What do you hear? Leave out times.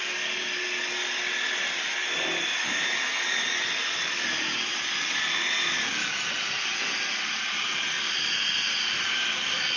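Handheld electric rotary polisher with a foam pad buffing a car headlight lens, its motor whining steadily with the pitch wavering up and down as it is pressed and moved.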